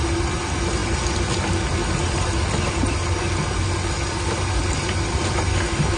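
Tap water running steadily into an outdoor utility sink while leaves of mustard greens are rinsed under it one at a time.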